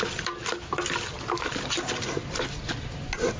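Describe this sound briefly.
Raw marinated pork chunks being tipped from a metal bowl into an aluminium pot and stirred with a plastic spatula: wet shuffling of meat with many small clicks and knocks against the metal.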